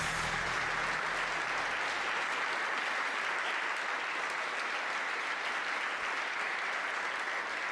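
Audience applause: a large crowd clapping steadily, starting abruptly and holding at an even level.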